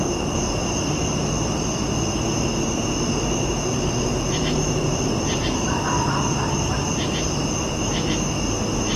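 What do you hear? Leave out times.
Crickets and other night insects chirping steadily over a low even rumble.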